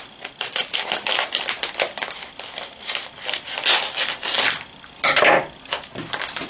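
Scissors snipping through a thin plastic bag of shredded cheese in a run of short clicks, mixed with the crinkle of the bag being handled. A louder crinkle of the bag comes about five seconds in.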